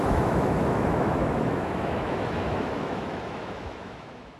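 Ocean surf: waves breaking and washing up the shore in a steady rush, fading out near the end.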